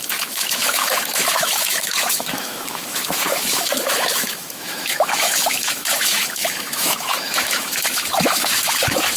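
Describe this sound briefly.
Vizslas' paws splashing and sloshing through shallow muddy puddles, an irregular run of wet splashes and slaps.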